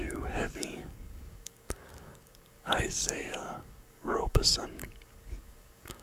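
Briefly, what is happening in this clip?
A man whispering close to the microphone in short phrases with pauses between them, with sharp little clicks between phrases.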